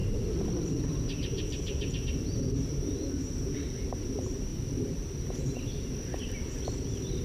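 Streamside ambience: a steady high insect drone over a low rumble, with a quick rattling run of ticks about a second in and a few scattered faint clicks later on.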